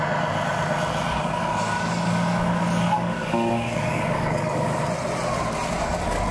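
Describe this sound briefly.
Radio-controlled 1:14 scale trucks driving, giving a steady diesel truck engine sound.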